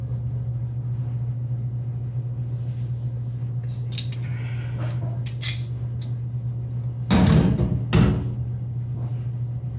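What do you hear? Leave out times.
Steady low hum, with a few sharp metal knocks and clanks of hand tools against the drain pipes and stainless sink.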